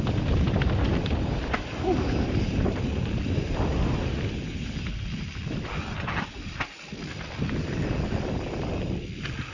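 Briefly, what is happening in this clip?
Wind rushing over the microphone and mountain bike tyres rolling over a dirt trail, with the bike rattling over bumps and a few sharp knocks from roots and stones.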